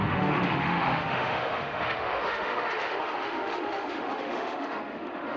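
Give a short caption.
Jet fighters in formation, including a Gloster Meteor F.8, passing the crowd line.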